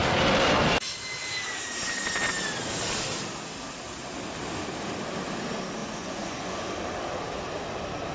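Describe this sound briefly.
Jet airliner engines at high thrust during go-arounds, heavily buffeted by strong wind on the microphone.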